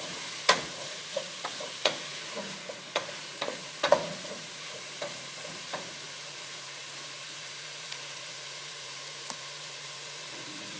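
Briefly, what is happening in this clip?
Chopped onions sizzling in olive oil in a pot while a wooden spoon stirs them, knocking and scraping against the pot many times.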